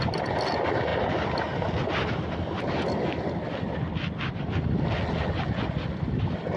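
Wind buffeting the microphone over waves washing on a shore, a steady rushing noise with irregular gusts.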